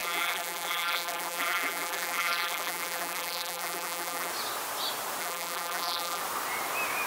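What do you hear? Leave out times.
Fledgling Australian magpie calls.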